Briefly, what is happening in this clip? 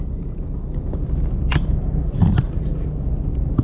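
A low, steady motor hum.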